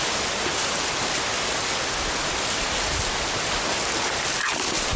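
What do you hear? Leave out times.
Hands scraping and rummaging through loose soil among grass and leaves, soft and intermittent over a steady outdoor background.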